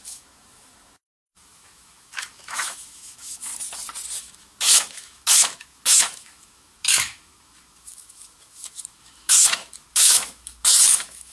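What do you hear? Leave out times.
Freshly sharpened Samura kitchen knife slicing through sheets of paper.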